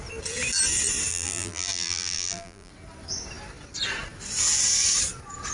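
A bird giving harsh, hissing churr calls in short bursts, the two loudest about one and a half and four and a half seconds in, with a sharp click just after one second. These are the scolding calls of the parent birds disturbed at their nest.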